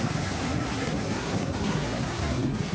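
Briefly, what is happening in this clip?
Steady rushing of a small waterfall pouring over rock into a river pool, with wind buffeting the microphone and adding an uneven low rumble.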